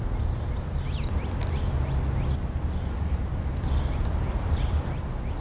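Outdoor ambience: a steady low rumble, with small birds chirping a few times in the background and a few sharp clicks close by.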